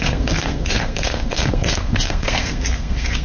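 A deck of tarot cards being shuffled by hand: a faint run of soft, irregular card flicks and slaps, a few a second.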